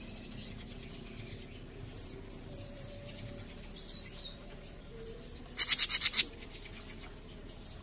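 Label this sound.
songbird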